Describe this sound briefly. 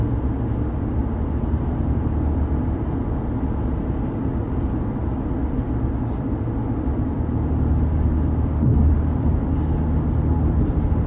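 Car pulling away from a stop, heard from inside the cabin.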